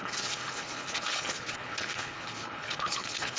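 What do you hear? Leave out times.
Scattered clinks, taps and scrapes of greasy metal motor parts being handled and picked at on a workbench as an old electric motor's end bell is taken apart.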